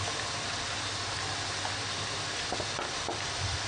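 Steady hiss with a few light clicks and taps from chopped onion and a ceramic bowl being handled, the clicks coming about two and a half seconds in and again near the end.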